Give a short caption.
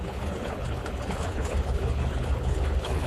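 Fishing boat's engine running steadily with a low, even drone. Now and then a short scrape or rattle as a plastic scoop pushes the catch across the deck.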